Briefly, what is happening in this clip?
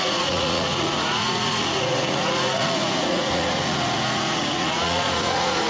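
Stihl chainsaw cutting into a western red cedar plank.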